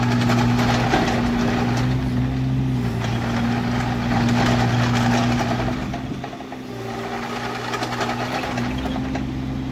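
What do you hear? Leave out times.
Kubota KX016-4 mini excavator's three-cylinder diesel engine running steadily while the boom and arm are worked.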